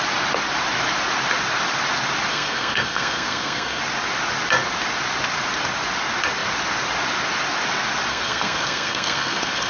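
Steady hiss of falling rain, with four or five sharp clicks spaced a couple of seconds apart.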